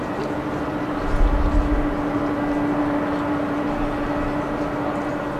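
Boeing 747 Dreamlifter's jet engines running at taxi power, a steady distant roar with a steady hum in it. A brief low rumble comes about one and a half seconds in.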